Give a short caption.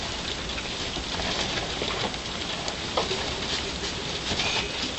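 Pet fancy rats feeding from a bowl and shuffling in wood-shaving bedding: a steady run of small clicks and rustles.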